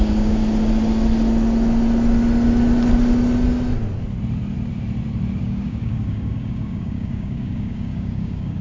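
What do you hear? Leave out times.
Triumph Tiger 800 XRX's three-cylinder engine on the move.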